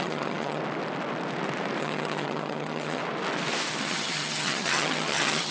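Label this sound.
wind noise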